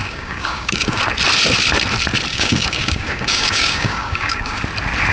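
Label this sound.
fishing rod handling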